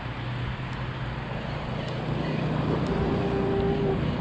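Wind on the microphone and sea water around a wading angler, with a spinning reel being cranked to retrieve the line. About three seconds in, a steady tone sounds for about a second.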